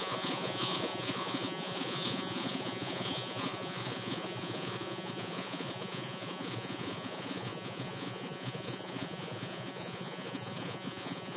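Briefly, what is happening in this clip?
Steady, high-pitched chorus of insects trilling without a break.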